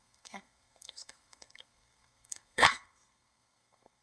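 Soft whispered sounds and mouth noises close to the microphone, then a single short, loud thump near the end.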